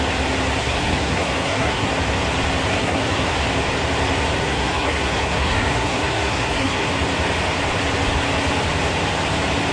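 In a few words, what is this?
train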